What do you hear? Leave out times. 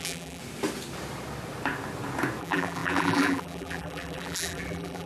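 Steel bicycle parts and hand tools clinking and tapping in irregular sharp clicks as a rear cassette and wheel are fitted. The clicks come in small bunches.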